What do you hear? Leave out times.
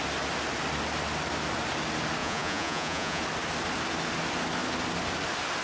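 Fountain water falling and splashing steadily, an even, unbroken rush of water noise.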